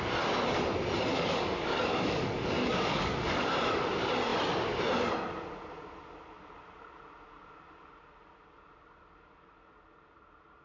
Waldheim, Hannover, Deutschland - Hannover - Trains passing
Several trains passing, slight editing: shortened
[Hi-MD-recorder Sony MZ-NH900, Beyerdynamic MCE 82]